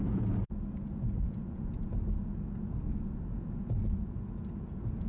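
Steady low rumble of a car's engine and tyres, heard from inside the cabin. It breaks off for an instant less than a second in, then goes on somewhat quieter with a few faint knocks.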